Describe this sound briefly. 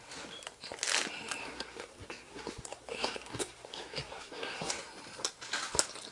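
A close-miked bite into a romaine lettuce wrap filled with steak, chicken, shrimp and peppers.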